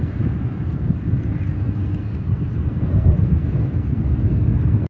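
Wind rumbling on the microphone, with a faint steady hum under it for the first half. The sound drops out suddenly for a moment near the end.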